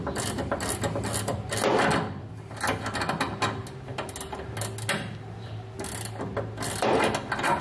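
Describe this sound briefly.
A ratcheting wrench clicking in short runs, with a few louder metal knocks, as the parking brake cable's threaded adjuster nut is turned to set the cable tension.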